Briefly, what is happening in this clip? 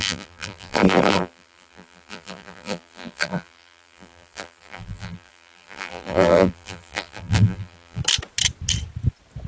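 Metal clinks and clicks of a socket wrench and extension undoing the bolts of a Honda Dio scooter's variator cover.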